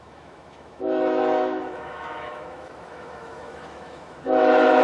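Chime horn of an approaching CP ES44AC locomotive: a short blast about a second in, then a longer, louder blast near the end that is still sounding at the close. Each blast sounds several notes together as a chord.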